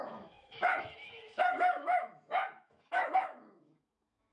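Small Yorkshire terriers barking and yapping at each other in play, about six short, high barks in quick succession, then cutting off suddenly.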